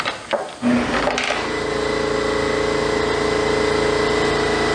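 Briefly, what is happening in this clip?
A few light metal clinks of tools being handled.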